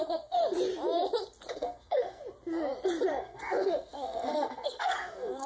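A baby laughing, hard and over and over, in short bursts throughout.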